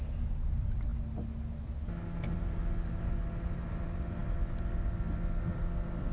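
A boat motor hums steadily over a low rumble; about one and a half seconds in, the hum shifts to a slightly lower, fuller tone.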